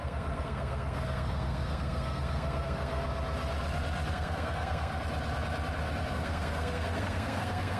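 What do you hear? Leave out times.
Norfolk Southern diesel freight locomotives approaching and drawing alongside: a loud, steady deep engine rumble under a whine whose pitch drifts slowly down and back up.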